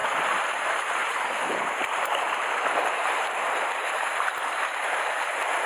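Sea water washing and churning against a rocky shoreline: a steady surf wash with no distinct breaks.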